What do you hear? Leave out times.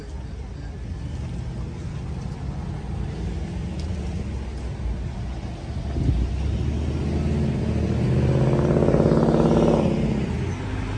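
City street traffic with a steady low rumble.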